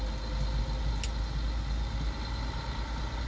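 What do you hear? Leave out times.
Semi-truck's diesel engine running steadily at low speed, heard from inside the cab as a continuous low drone.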